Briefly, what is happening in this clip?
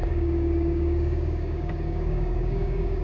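Cold start of a Mercedes KE-Jetronic petrol engine: a few clicks, a short burst of cranking.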